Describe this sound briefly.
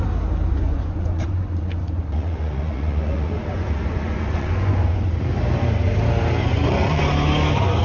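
A car driving: a steady low engine and road rumble.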